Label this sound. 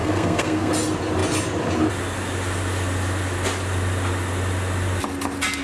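knife chopping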